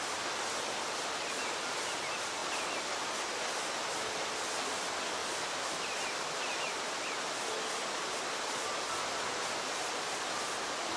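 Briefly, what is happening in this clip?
River rapids rushing over boulders.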